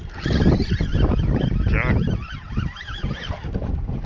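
Wind buffeting the microphone, with a short high, wavering pitched sound about two seconds in.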